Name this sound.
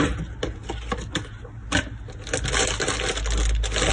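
plastic bag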